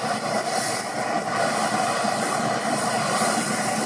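Small plumber's propane torch burning with a steady rushing hiss while its flame heats a steel ball bearing.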